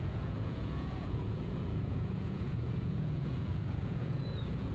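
Traffic jam at close range: truck and motorcycle engines running around the microphone, a steady low rumble.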